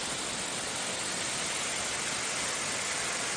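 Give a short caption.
Steady rushing roar of a waterfall pouring down a rock face onto rock.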